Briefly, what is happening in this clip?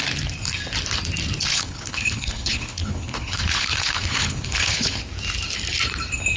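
A grazing flock and a donkey: irregular soft tearing and crunching of mouthfuls of grass and steps on stony ground, with a faint bell tinkling now and then.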